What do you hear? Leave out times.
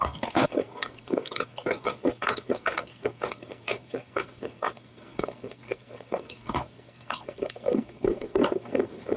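A person chewing and crunching something dry and chalky close to the microphone: irregular crisp crackles and crunches with wet mouth sounds.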